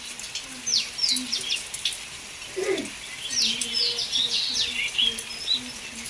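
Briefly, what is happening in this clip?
Light rain pattering and dripping onto a waterlogged yard.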